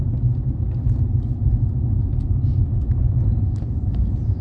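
Car driving on a mountain road, heard from the moving vehicle: a steady low rumble of engine and tyres, with a few light clicks through it.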